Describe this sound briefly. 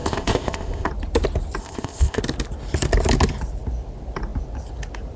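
Computer keyboard typing in quick bursts of key clicks with short pauses between them, over a low steady hum.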